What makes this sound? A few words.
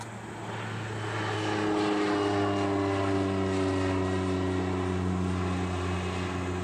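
airplane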